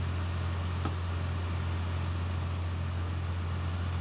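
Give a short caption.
Engine running at a constant speed.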